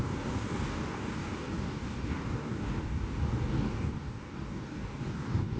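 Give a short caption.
Heavy sea surf surging and churning in a narrow rock chasm, with swells rising and falling and wind rumbling on the microphone.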